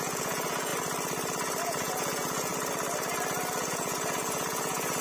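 A small engine running steadily at a constant speed, with a fast, even firing beat.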